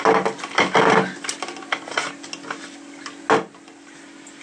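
Hands handling and fastening the clear plastic filter housings of a reverse osmosis unit: a string of plastic clicks and knocks, the sharpest about three and a half seconds in, over a faint steady hum.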